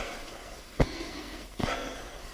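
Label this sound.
breathing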